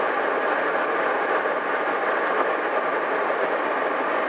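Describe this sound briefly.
Steady road and engine noise inside the cabin of a moving car.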